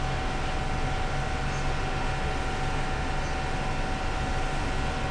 chome asakusa, tokyo - noodle soup restaurant
noodle soup in process of preparation